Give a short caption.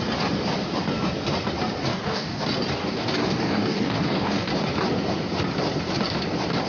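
Passenger coaches of a heritage train rolling past close by, their wheels clattering steadily over the rails.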